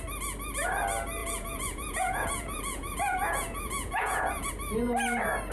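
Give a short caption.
Pug whining and yapping excitedly at a rubber squeaky toy dangled above it, mixed with the toy's squeaks.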